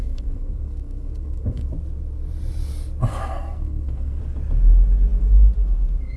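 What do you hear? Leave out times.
VW T4 Syncro van on a test drive.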